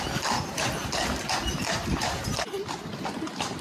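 Hooves of a horse pulling a carriage clip-clopping on a paved road, about three strikes a second. The hoofbeats stop abruptly about two-thirds of the way through.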